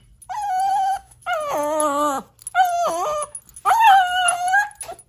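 Mini Australian Shepherd puppy, eight weeks old, whining: four drawn-out high cries of about a second each, with short gaps between them.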